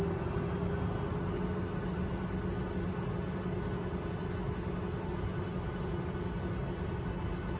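Boeing 737-800's CFM56 jet engines running at low taxi power, heard inside the cabin: a steady rumble with a low, even hum.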